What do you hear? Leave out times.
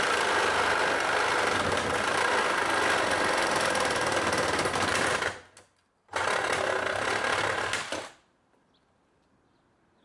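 Cordless Milwaukee reciprocating saw (Sawzall) cutting through the metal frame of a pickup's tow mirror.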